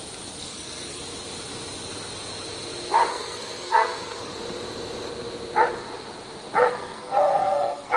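A dog barking in single short barks, five in all from about two and a half seconds in, with a longer drawn-out call between the last two, over a steady hiss; the sound cuts off abruptly just before the end.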